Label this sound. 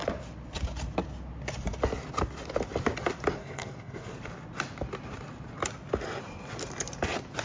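plastic bag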